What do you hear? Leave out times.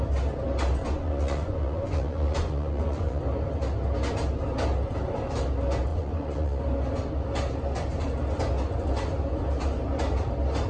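Inside a MÁV Bzmot two-axle diesel railcar under way: steady running noise with a strong low rumble and a constant hum. Frequent sharp clicks and rattles from the wheels on the track run through it.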